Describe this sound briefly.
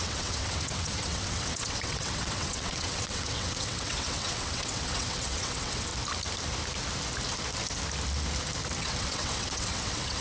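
Light rain falling steadily on wet stone paving and thin puddles: an even hiss with many separate drops ticking on the water and stone.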